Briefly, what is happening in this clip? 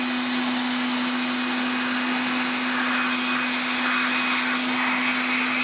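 Handheld electric air blower running at full speed, its nozzle blowing air into a laptop's vent grilles to clear out dust: a steady motor hum over rushing air.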